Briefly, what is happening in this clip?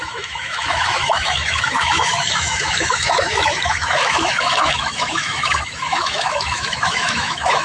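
Water trickling and burbling as it flows along a small concrete irrigation ditch, a steady run of little splashy gurgles.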